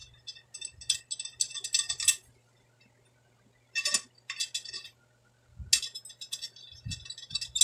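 Steel spokes and nipples clinking and rattling against a motorcycle wheel's rim and hub as spokes are laced in and their nipples threaded on loosely. The light metallic clicks come in three spells with short pauses between.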